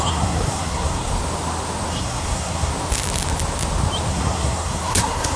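Low wind rumble on an outdoor microphone, with a small bird's faint high chirps about every two seconds and scattered sharp clicks, clustered around the middle and near the end.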